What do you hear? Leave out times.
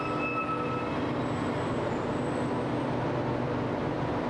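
Steady machinery noise in a shortwave transmitter hall: a constant rumble with an electrical hum.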